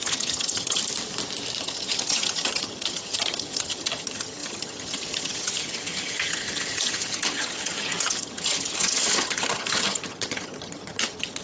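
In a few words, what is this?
plastic bag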